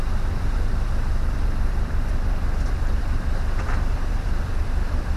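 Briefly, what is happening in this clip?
Narrowboat engine running steadily, a low even drone.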